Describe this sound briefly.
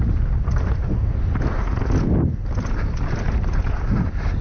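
Wind rushing over a helmet-mounted action camera's microphone while a mountain bike is ridden fast down a rough trail, with a constant low rumble and frequent rattles and knocks from the bike over the ground.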